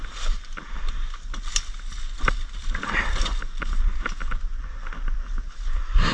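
Footsteps and rustling through forest undergrowth, with twigs and leaves crackling in irregular clicks and a louder crunch of brush near the end, over a steady low rumble on the microphone.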